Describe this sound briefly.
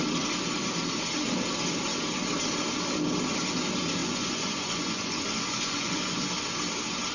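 Recorded thunderstorm played from a CD.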